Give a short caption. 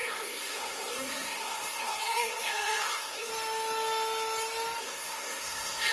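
Handheld wood router running flat out and cutting along the edge of a pallet-wood panel: a steady high whine over the rasp of wood being cut. The whine dips slightly in pitch now and then as the bit takes load.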